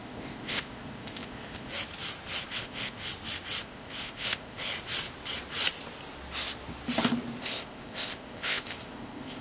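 Hand nail file rasping in short strokes, about two a second, across the edge of an acrylic nail as it is shaped.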